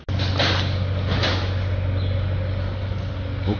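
Steady low machine hum in a large steel-framed building, starting abruptly a moment in. Two brief louder clatters come within the first second and a half.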